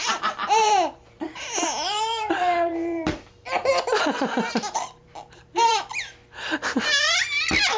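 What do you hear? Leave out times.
Baby laughing in repeated bouts of high-pitched laughter.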